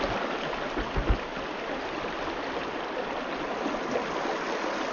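Mountain stream rushing steadily over rocks, with two dull low bumps a little over a second in.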